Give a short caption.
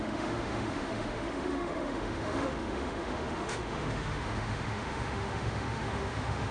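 Massey Ferguson 1155's V8 diesel engine running steadily while the tractor is driven, heard from inside the cab.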